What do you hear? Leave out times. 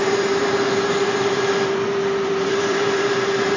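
Bandsaw running and cutting through a walnut block: a steady hum under a hiss of cutting that swells and fades as the wood is fed into the blade.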